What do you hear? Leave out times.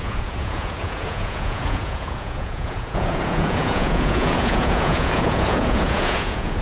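Wind buffeting the microphone and water rushing past the hull of an aluminium Reinke 10M sailing yacht under way at sea.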